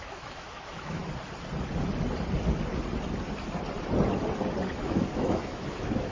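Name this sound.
thunderstorm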